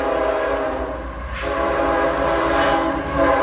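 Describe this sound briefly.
CSX ES44AH diesel locomotive's multi-note air horn, sounded in a long series of blasts with short breaks and growing steadily louder as the train approaches.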